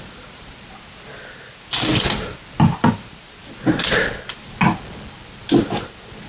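Cast aluminium ingots being picked up and set down on a plastic kitchen scale. It is a series of hard clacks and lighter knocks, with the two loudest about two and four seconds in.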